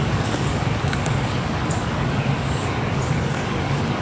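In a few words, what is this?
outdoor ambience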